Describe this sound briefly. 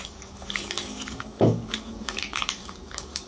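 Gloved hands handling small RC truck differential parts and screws: light clicks and crinkly rustling of nitrile gloves.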